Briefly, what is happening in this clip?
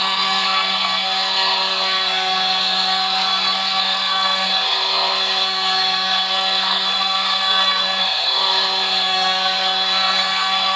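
A CNC router's handheld-router spindle running at a steady high speed while its small bit mills a clock gear out of a wooden sheet. The sound is a steady whine with a lower hum and the hiss of the bit cutting.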